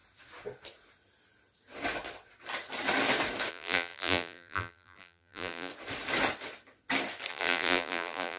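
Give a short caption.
Wipes rubbing over plastic-wrapped groceries and packaging crinkling as shopping is wiped down by gloved hands. It comes in irregular bursts.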